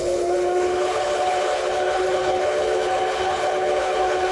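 Steam whistle of the C56-class steam locomotive C56 160 blowing one long blast of several notes at once. The pitch rises as the whistle opens, holds steady for about five seconds, then stops.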